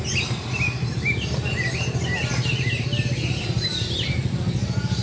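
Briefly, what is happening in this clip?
Small birds chirping in many short, quick calls over a steady low hum.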